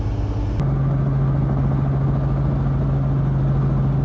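Steady engine and rotor drone heard inside a helicopter cabin: a loud, low hum that holds one pitch.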